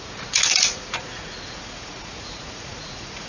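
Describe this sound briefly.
Hand ratchet clicking in short bursts as a small bolt on the oil pickup tube brace is run down snug by hand.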